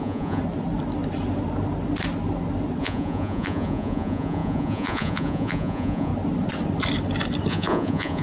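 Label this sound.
remote control button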